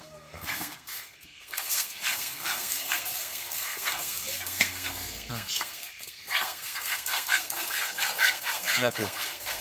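Cow being milked by hand, milk squirting in rhythmic jets into a plastic bucket.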